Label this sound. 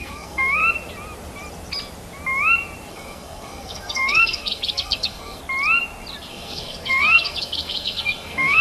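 sora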